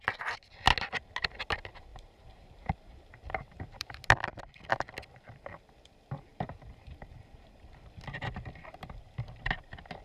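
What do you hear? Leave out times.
Underwater knocking and rattling heard through a GoPro's waterproof housing inside a crab trap on the sea bottom.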